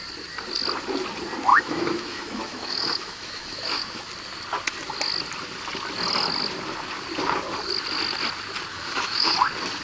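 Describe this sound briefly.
A chorus of frogs calling.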